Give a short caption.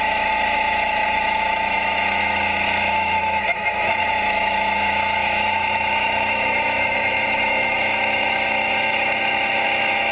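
Suzuki DL650 V-Strom's 645 cc V-twin engine running at steady cruising speed, heard from right beside the engine with wind and road noise. Its note eases slightly lower over the stretch.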